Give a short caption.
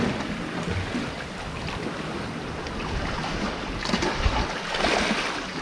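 Sea waves breaking and foaming around the rocks.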